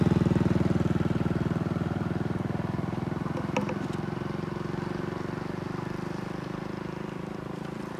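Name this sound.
vehicle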